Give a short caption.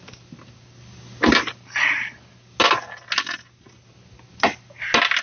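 Irregular sharp clicks and clacks, about eight of them, from rubber inserts and plastic fasteners being worked out of an ATV's plastic body panel with a cordless drill-driver.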